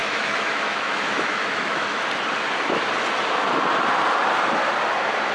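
Freight train led by diesel locomotives rolling slowly: a steady rushing noise, a little louder about three and a half seconds in, with a couple of faint knocks around two and a half and three and a half seconds in.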